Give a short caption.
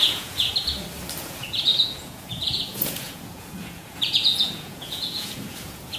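Ducklings peeping.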